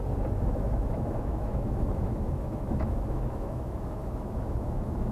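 Car driving along a lane, heard from inside the cabin: a steady low rumble of engine and tyres on the road.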